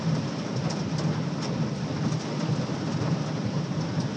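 Heavy rain and hail pelting a car, heard from inside the cabin: a steady rush with a few scattered sharp ticks of stones striking the body.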